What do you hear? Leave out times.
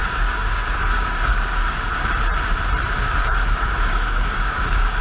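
Motorcycle cruising at steady highway speed, heard from a camera mounted on the bike: a loud, constant rush of wind and road noise over the low rumble of the engine.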